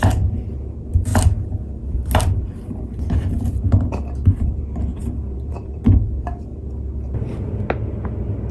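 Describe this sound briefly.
Asparagus spears being peeled with a vegetable peeler in quick scraping strokes on a wooden cutting board.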